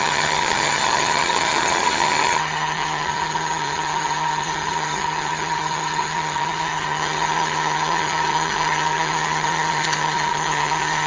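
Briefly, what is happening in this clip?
Heat gun with a slot nozzle blowing hot air steadily, with a constant whine, used to warm a fountain pen's section.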